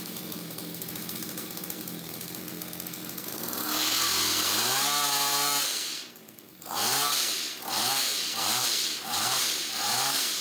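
Small two-stroke engine of a Komatsu BC2310 pole hedge trimmer idling. About three and a half seconds in it is revved up and held high for about two seconds, then drops back. It is then blipped in a string of short revs, about one a second, each rising and falling back.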